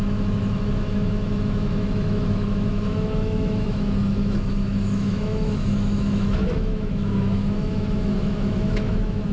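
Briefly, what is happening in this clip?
JCB 48Z-1 mini excavator's diesel engine running steadily under working load, heard from inside the cab, with a whine that wavers in pitch as the machine works. A few faint knocks come through now and then.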